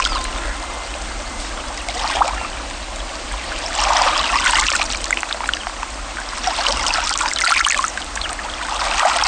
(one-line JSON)
{"title": "Newton Stewart, UK - Portyerrock Bay, near Isle of Whithorn, 24 August 2021", "date": "2021-08-24 14:00:00", "description": "It was a very sunny and warm day when I recorded this, and I actually got sunburn from sitting out for too long. This section of coast is very sheltered, and there isn't much of a beach so the waves, such as they are, just lap against the shore. It's very peaceful, and traffic using the road in this area is minimal. The area is surrounded by farm land, and towards the end of the track you can hear a sort of breathing and rustling sound from the left side. This is a cow that had wandered over to say hello, and started eating the grass nearby. Recorded 24 August 2021, using the Sony PCM D100 and Audio Technica AT8022 stereo microphone.", "latitude": "54.72", "longitude": "-4.36", "altitude": "8", "timezone": "Europe/London"}